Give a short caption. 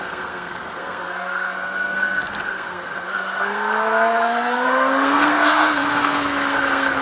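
Sport motorcycle engine heard from an onboard camera over steady wind rush.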